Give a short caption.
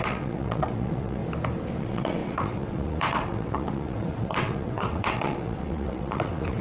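Small precision flathead screwdriver working at a stubborn screw in the plastic back of a TI-83 Plus graphing calculator: a dozen or so irregular sharp clicks and taps as the tip turns and catches in the screw head, over a steady low hum.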